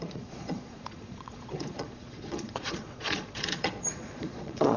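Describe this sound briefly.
Steel gear puller being adjusted and fitted over a lathe motor's aluminium pulley: scattered metallic clicks, clinks and scrapes as the jaws and forcing screw are worked.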